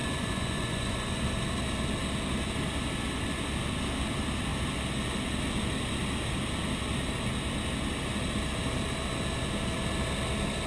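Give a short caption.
Helicopter in steady cruise heard from inside the cabin: an even, unbroken drone of the turbine engine and rotor, heavy in the low end, with faint steady whine tones over it.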